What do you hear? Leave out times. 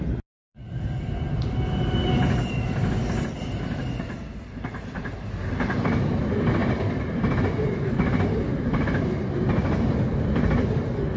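Double-stack container freight train rolling past close by: a steady rumble of wagons, wheels clacking over the rail, with some high wheel squeal.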